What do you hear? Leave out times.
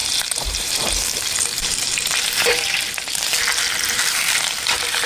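Two whole brook trout frying in butter in a stainless steel pan: a steady sizzle of fine crackles. Now and then there is a click as a knife blade nudges the fish against the pan.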